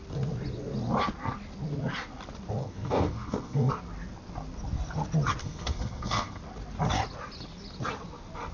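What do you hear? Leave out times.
A dog gives short low growls and snuffles as it mouths and shakes a rope toy, among scattered sharp scuffs and knocks.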